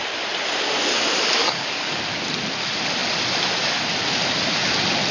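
Small sea waves washing in over shallow sand at the water's edge: a steady rush of surf.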